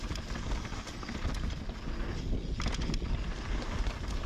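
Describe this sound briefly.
Mountain bike rolling fast along a dirt singletrack: wind rumbling on the camera microphone, tyres on dirt and a steady scatter of clicks and rattles from the bike.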